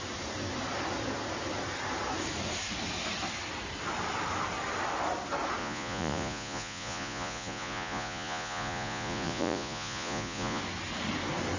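High-pressure wash wand spraying water and soap onto a snowmobile, a steady hiss of spray spattering on its hood, windshield and seat.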